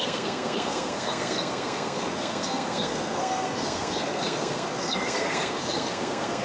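Outdoor ambience: a steady low hiss of background noise with faint, scattered bird chirps and a few short whistles throughout.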